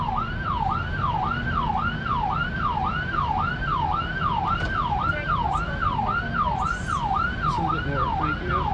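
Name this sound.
ambulance siren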